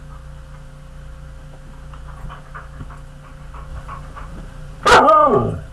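Husky panting faintly, then giving one loud bark about five seconds in that slides down in pitch.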